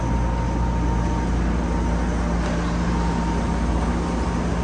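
Steady low mechanical hum with a faint high whine running through it, and no distinct events.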